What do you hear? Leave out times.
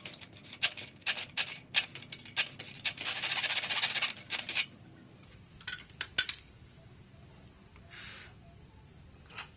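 Hands and tools working on a rusted steel bicycle frame's bottom bracket.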